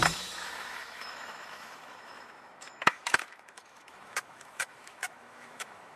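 A skateboard's wooden deck smacks down hard on concrete twice about two and a half seconds in as the skater bails a trick, followed by a few lighter clacks and knocks.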